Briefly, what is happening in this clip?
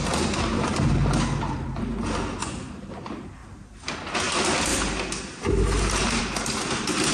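Cardboard boxes and tissue paper being handled: rustling and scraping, with a few dull thumps as the shoebox and its outer box are knocked and set down.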